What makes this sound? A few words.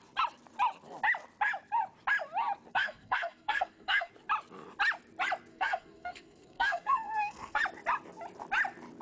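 dog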